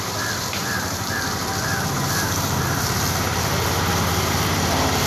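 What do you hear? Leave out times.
Water hissing and splattering steadily on an elephant and a wet concrete floor as the elephant is bathed.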